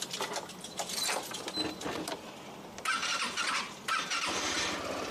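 A Suzuki UY125 scooter's single-cylinder engine is cold-started at −10 °C. A few clicks come first, then the electric starter cranks in two short bursts about three and four seconds in. The engine then catches and runs at a steady idle.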